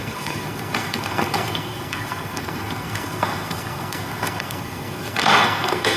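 Scattered light plastic clicks and taps as trim pieces and fasteners on a Yamaha YZF-R1's front side fairing are worked loose by hand, with a louder clatter of plastic about five seconds in.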